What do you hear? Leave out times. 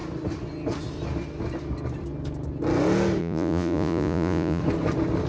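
Tuned car engine and exhaust pulling hard through the gears, heard from inside the cabin with a window open.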